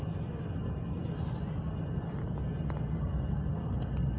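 Steady low rumble of a train running in a railway station, with one faint click about three seconds in.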